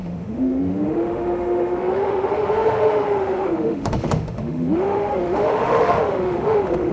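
Wind howling in two long gusts, a pitched moaning tone that rises and falls slowly, with a few sharp clicks between the gusts about four seconds in.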